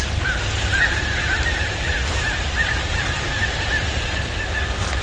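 A flock of birds calling, many short arched chirps repeating and overlapping, which the hiker takes for blackbirds.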